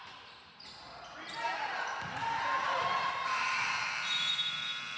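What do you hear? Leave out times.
Indoor basketball play echoing in a gymnasium: a ball bouncing on the hardwood, sneakers squeaking and voices calling out.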